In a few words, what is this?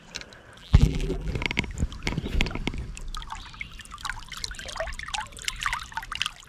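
water splashing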